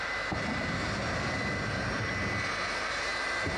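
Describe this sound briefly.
Jet engine of a jet-powered school bus whining steadily.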